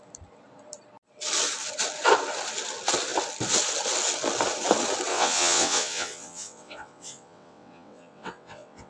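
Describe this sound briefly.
Plastic carrier bag and paper takeout packaging rustling and crinkling as they are handled, in several long bursts with small taps and clicks in between.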